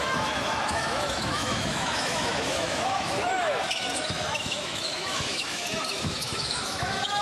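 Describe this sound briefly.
Live game sound in a large gym: a basketball bouncing on the hardwood floor among indistinct voices of players and spectators, all echoing in the hall, with a few brief drops where clips are cut together.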